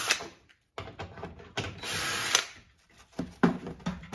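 Handheld cordless driver with a 10 mm socket spinning bolts out of a plastic under-engine cover, running in a few short bursts with clicks and knocks between them.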